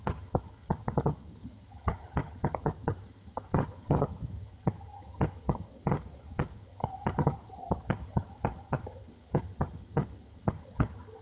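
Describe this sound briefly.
Fireworks going off.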